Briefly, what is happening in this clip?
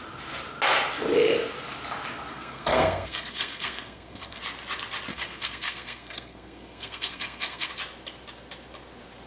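Kitchen utensil sounds: separate clinks and knocks of a knife against a small ceramic bowl and a wooden cutting board.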